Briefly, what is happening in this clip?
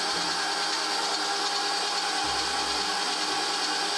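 MerCruiser 7.4 L (454) V8 marine engine turning over on its starter motor, a steady whine. The engine is cranking without catching.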